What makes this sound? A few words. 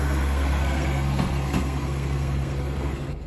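train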